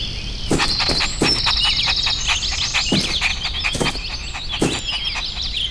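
Birds chirping and twittering as a backyard ambience, with a run of light, quick taps through the middle.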